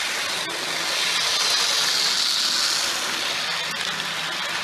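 Model railway train, a model Class 50 diesel locomotive hauling coaches, running along the track past the microphone: a steady rolling hiss of wheels and motor, with a faint steady hum. It swells as the train passes closest, and a few light clicks come near the end.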